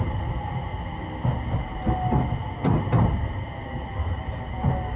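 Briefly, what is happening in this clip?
JR East E721 series electric train heard from inside the carriage, its wheels clicking over rail joints over a steady running rumble.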